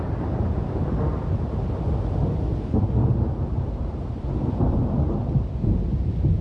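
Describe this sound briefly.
Thunder in a thunderstorm.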